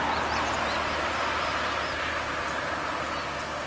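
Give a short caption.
Diesel intercity bus engine heard on a highway as the bus drives away, its note sagging slightly and the sound slowly fading, with a hiss of tyre and road noise.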